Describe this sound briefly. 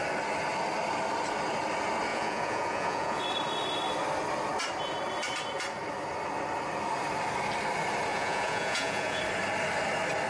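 Steady, dense noise of a large flat iron griddle (tawa) sizzling with butter and pav bhaji, mixed with busy street noise, with scattered light clicks of a metal spatula on the iron and a few short, faint high beeps.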